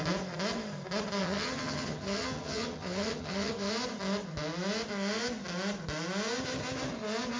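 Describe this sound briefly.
A Caterham Seven's engine revved hard again and again, its pitch swinging rapidly up and down with sharp crackles, as the car spins its rear wheels in a smoky burnout on a wet track.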